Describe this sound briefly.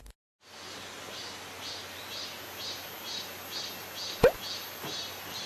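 Outdoor ambience.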